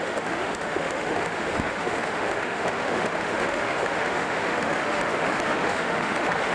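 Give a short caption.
A large audience applauding steadily.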